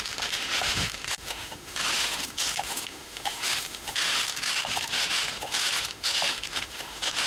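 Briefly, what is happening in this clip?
Small shells rattling and clicking against each other and the wok as they are stirred over a wood fire, mixed with a cleaver tapping on a wooden chopping board. The clatter is irregular and continuous.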